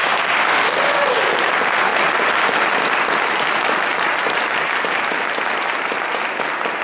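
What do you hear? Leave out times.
Audience applauding after a live piano performance ends.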